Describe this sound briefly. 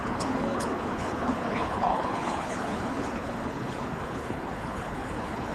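Steady outdoor noise of road traffic.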